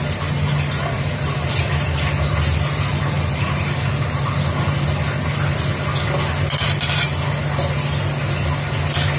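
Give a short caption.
A slotted metal spatula scraping and knocking against a wok as stir-fried shrimp is scooped out onto a plate.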